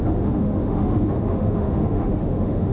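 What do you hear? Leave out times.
Inside a high-speed light-rail tram running along its track.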